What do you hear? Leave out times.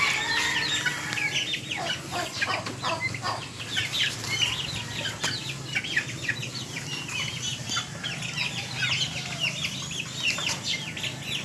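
Many short, high bird calls, one after another throughout, over a low steady hum.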